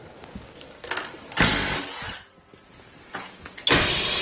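Flex 24V cordless impact driver running with a long drill bit in wood, a loud steady run starting about three and a half seconds in, with a high whine over it. Before it come a few handling knocks and a shorter, loud burst of power-tool noise about one and a half seconds in.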